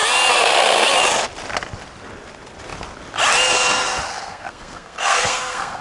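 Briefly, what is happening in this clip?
Makita MUC101D 18V cordless handy chainsaw running in three short bursts, each with a motor whine that climbs as the trigger is pulled, as it cuts into thin overhead branches.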